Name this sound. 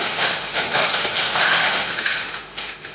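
rummaging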